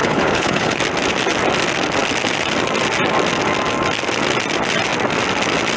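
Wind rushing over a bicycle-mounted camera's microphone while riding at race speed, with frequent small knocks and rattles from the bike on the road surface.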